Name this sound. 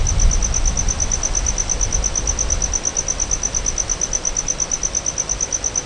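coal train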